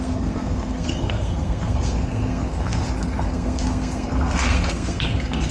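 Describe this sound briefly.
Thickened milk simmering in a kadai, with a steady low hum underneath.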